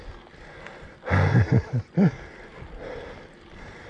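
A man's short, breathy laugh in a few quick bursts about a second in, over the faint steady noise of a bicycle being ridden.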